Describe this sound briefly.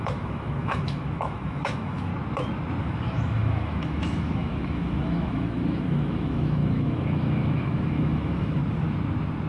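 Steady low rumble of background traffic.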